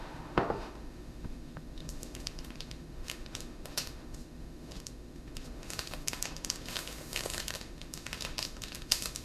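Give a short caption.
Plastic zip-top bags and packaged polymer clay blocks crinkling and rustling as hands rummage through a plastic storage bin.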